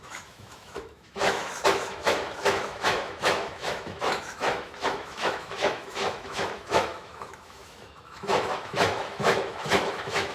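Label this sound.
food stirring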